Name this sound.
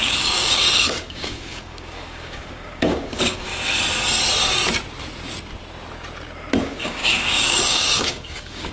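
hand plane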